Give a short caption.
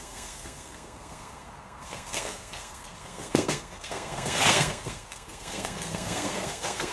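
A cardboard box being handled and dragged.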